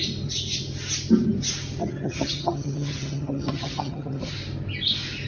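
Chicken clucking: a string of short, low clucks about one and a half to three and a half seconds in, over a high hiss that pulses about twice a second.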